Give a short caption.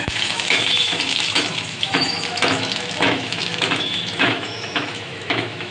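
Chopped garlic sizzling in hot oil in a steel kadhai, with a spatula scraping and clicking against the pan as it is stirred.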